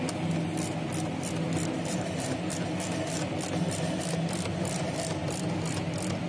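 Hand ratchet clicking about four times a second as it runs in the screws of a plastic air filter housing cover, over a steady low hum.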